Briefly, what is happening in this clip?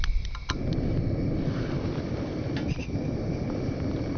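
Snow Peak BiPod canister gas stove lit with a sharp click or two.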